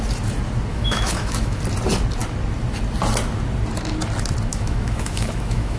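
Scattered soft knocks and rustles of craft supplies, such as cardboard jewelry boxes, being handled and set down, over a steady low hum.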